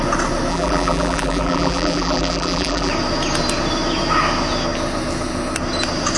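A handful of sharp camera shutter clicks from tourists photographing, spaced irregularly over a steady background hiss with a faint low hum.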